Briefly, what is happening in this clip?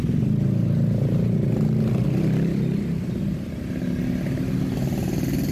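Steady low engine and road noise from a moving car, with motorcycles and scooters running close alongside.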